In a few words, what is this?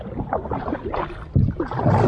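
knocks, insects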